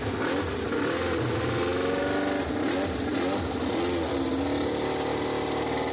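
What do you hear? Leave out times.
Ducati Desmosedici MotoGP V4 racing engine running on the stand.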